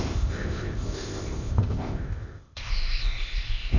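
Low rustling among cattle in hay, which cuts off abruptly and gives way to outdoor ambience with small birds chirping high and faint.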